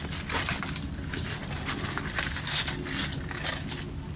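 Foil-lined paper wrapper crinkling and a flaky pastry crust crackling as hands lift and fold a chicken patty: a quick, irregular run of crackles and rustles.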